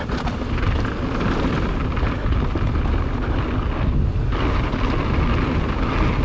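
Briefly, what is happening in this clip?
Mountain bike tyres rumbling and crunching over loose slate gravel at speed, with heavy wind buffeting on the microphone. The noise is dense and continuous, easing briefly a few times.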